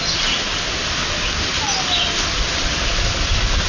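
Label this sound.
birds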